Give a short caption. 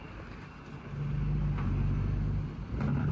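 Heavy diesel trucks and machinery running.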